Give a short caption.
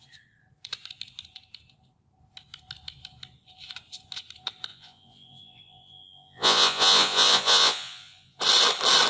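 Small loudspeaker of a homemade PAM8403 electret-microphone amplifier being tested after it is switched on by its push button. It gives scattered clicks, a few brief high whistles, and several loud bursts of amplified scratching and tapping noise in two clusters.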